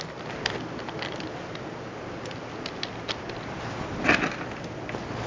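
Coarse orchid substrate of pine bark chips and limestone gravel rustling and clicking as it is worked by hand into a plastic pot around the roots, with a louder crunch about four seconds in.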